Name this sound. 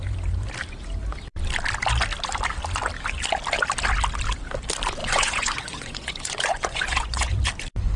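water splashing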